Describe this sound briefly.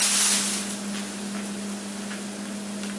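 Scattered light clicks and knocks of handling.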